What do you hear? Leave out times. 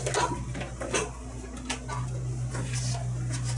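Scattered light knocks and clicks as a flat-screen TV is handled and brought onto a metal swing-arm wall bracket.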